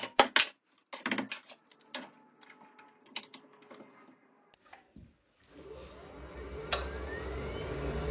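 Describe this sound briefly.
Clicks, knocks and handling as a resin-and-wood duck call blank is fitted and tightened in a wood lathe's chuck.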